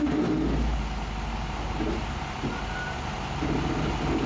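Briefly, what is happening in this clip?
Case wheel loader's diesel engine running, surging up and down repeatedly as the loader pushes and lifts into fallen tree branches.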